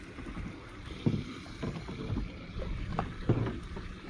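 Wind buffeting the microphone and water washing against a boat's hull, with a few dull knocks, the loudest about a second in and again near three and a half seconds.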